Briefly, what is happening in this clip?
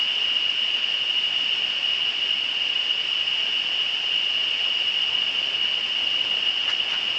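Night insects of the tropical rainforest.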